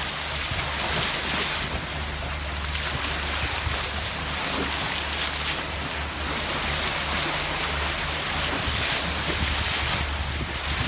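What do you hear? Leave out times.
Water rushing and splashing past the bow of a Lagoon 450 catamaran under way, with steady wind buffeting the microphone.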